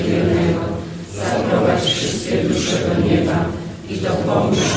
Milk Grotto Church, Bethlehem - Singing, chanting and praying
This church was built upon a cave in which they say Jesus was fed with milk during the first weeks of his life. Today hundreds of religious pelgrims are visiting this place; some of them singing, chanting and praying ritual songs. While I was recording the ambiance, a group of polish tourists came in. (Recorded with Zoom4HN)